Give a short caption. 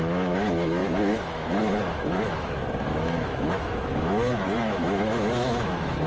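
Off-road dirt bike engine heard from on board, its revs rising and falling over and over as the throttle is worked through turns and gear changes.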